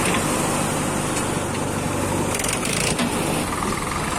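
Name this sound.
backhoe loader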